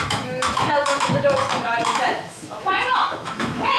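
Coconut halves knocked together as hoofbeats, a quick run of sharp clops in the first second, over voices.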